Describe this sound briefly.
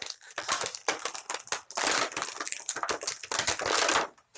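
Clear plastic blister packaging crackling and crinkling as it is pulled apart and crushed by hand, with two short pauses.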